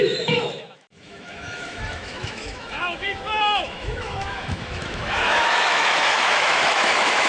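Volleyball rally on an indoor court: ball contacts and short sneaker squeaks on the floor. A large arena crowd then breaks into loud, sustained cheering about five seconds in, as the point is won.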